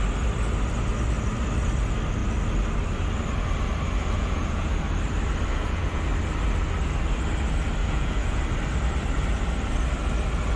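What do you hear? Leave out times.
Cabin noise inside a 1981 Volkswagen Rabbit Convertible cruising at highway speed: steady road and wind noise with the engine running, heaviest in the low rumble.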